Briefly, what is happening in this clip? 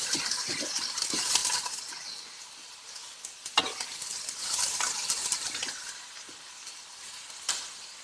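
Diced raw chicken breast and onions sizzling in hot oil in a wok, with a few sharp knocks of a spatula stirring.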